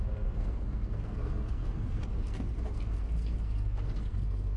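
Mercedes-Benz 711D van's diesel engine running steadily, heard from inside the cab, with scattered short knocks and rattles from the body as it rolls over a rough dirt track.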